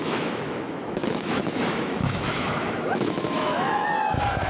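Aerial fireworks display: a series of sharp shell bangs at uneven intervals over a continuous crackle from glittering crackling effects.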